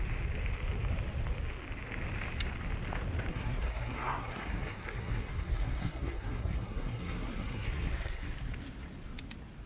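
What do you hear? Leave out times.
Wind buffeting the microphone of an action camera on a moving mountain bike, a deep rumble, mixed with the knobby tyres rolling over a dirt and gravel path. A few sharp clicks and rattles from the bike stand out.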